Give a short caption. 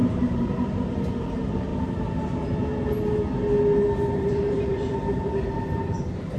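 Inside a C151 metro train car with Mitsubishi Electric GTO chopper traction motors.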